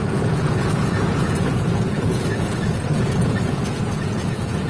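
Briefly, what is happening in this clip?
Truck engine running steadily, heard from inside the cab as the truck rolls slowly along the road.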